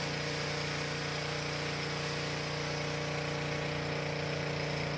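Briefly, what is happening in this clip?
Pressure washer running steadily, its motor and pump humming under the hiss of the water jet spraying onto a car's body.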